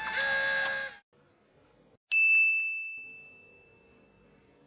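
A single bright ding: one sharp strike about two seconds in, ringing on one high tone and fading away over about two seconds. Before it, a pitched sound cuts off abruptly about a second in, leaving near silence.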